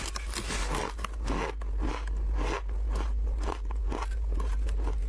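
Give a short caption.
Biting and chewing a block of freezer frost: dense, irregular crunching and crackling, bite after bite, over a steady low hum.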